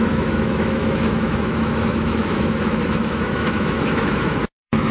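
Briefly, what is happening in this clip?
New Holland CR9.90 combine harvester running steadily under load while harvesting rice.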